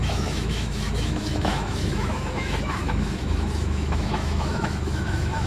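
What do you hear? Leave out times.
Hand scrubbing a soot-blackened cooking pot on the ground, a quick, even run of rasping scrub strokes.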